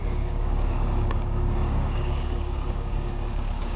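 Steady low rumble of road traffic from a nearby city street, with a faint engine hum. One click about a second in and a few sharp clicks near the end.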